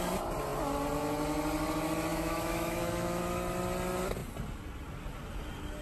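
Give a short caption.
Car engine at full throttle in a street race, its pitch climbing in each gear.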